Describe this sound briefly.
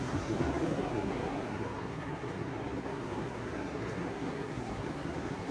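Ocean surf breaking and washing up a sandy beach: a steady rush of waves, with wind buffeting the microphone.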